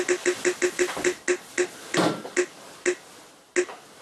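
Ticking of a spin-the-wheel app on a phone as its wheel turns, the clicks slowing steadily from several a second to about one every half second as the wheel coasts toward a stop. A brief louder noise comes about two seconds in.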